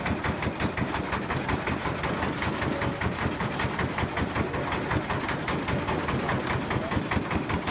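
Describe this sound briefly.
Engine of a klotok, a motorised wooden river boat, running with a fast, even chugging, the sound the boat is named after.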